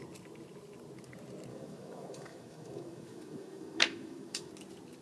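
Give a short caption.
Chihuahua puppy playing catch on concrete: scattered light clicks and taps as it mouths a toy at the owner's hand.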